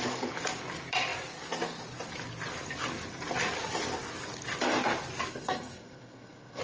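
Soaked beans and lentils being stirred and fried in masala in a pressure cooker: a spatula scraping and knocking against the pot over a low sizzle, with one sharp knock about four and a half seconds in.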